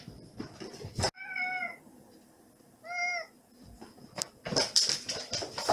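Domestic cat meowing twice, two short arching calls about a second and a half apart. Around the meows come scuffling, thumps and quick patter of a cat jumping down from a bed and running on a wooden floor, with the loudest knocks near the end.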